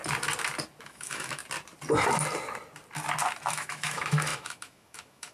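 Plastic casing of a Shark AX950 vacuum hose handle creaking and clicking as its halves are squeezed and pressed together by hand to snap shut, a run of irregular small clicks with one louder moment about two seconds in.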